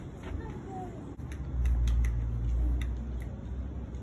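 Children's faint voices with a few sharp clicks, and a low rumble on the microphone for about a second and a half in the middle.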